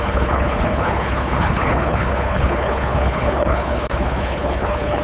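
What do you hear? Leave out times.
Electric rope shovel and a Caterpillar 777D diesel haul truck working together, a steady heavy machine hum with a constant whine.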